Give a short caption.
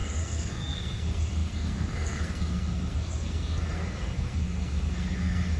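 Songbirds calling over a steady low hum of outdoor ambience.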